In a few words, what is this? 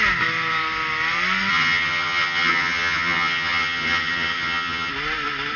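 snowmobile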